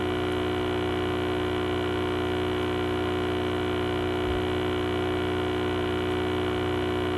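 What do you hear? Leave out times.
Steady electrical hum made of several fixed tones at an unchanging level, with no other sound standing out.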